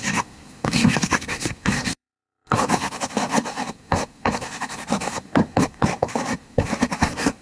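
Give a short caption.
A pen scratching across paper in quick, irregular strokes as words are written out, broken by brief pauses between stretches of writing.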